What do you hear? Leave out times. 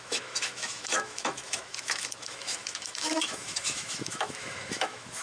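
Irregular metallic clicks, taps and light knocks of small metal parts being handled: a bolt and the bracket of a VW Mk2 rear brake proportioning valve being worked into place by hand against its mounting plate, a fiddly fit.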